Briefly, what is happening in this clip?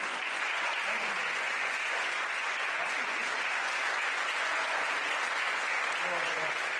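An audience applauding in a long, steady round of clapping, with a few voices audible through it.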